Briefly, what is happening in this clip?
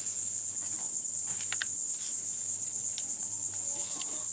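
Crickets trilling in a steady, high-pitched chorus.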